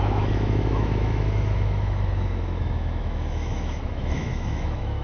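Motorcycle engine running steadily as the bike rides off at terminal speed, with wind rushing over the microphone.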